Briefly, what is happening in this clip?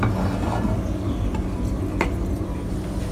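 A long-handled spoon stirring hot, lightly foaming coconut milk in a small non-stick saucepan.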